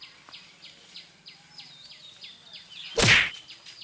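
Short high chirps falling in pitch repeat about three times a second, with a single loud whoosh a little over three seconds in that fades within a third of a second.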